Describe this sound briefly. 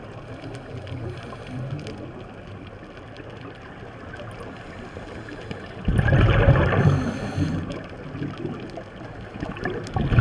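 Scuba diver breathing through a regulator underwater: a short hiss on each inhale and a gurgling rush of bubbles on each exhale.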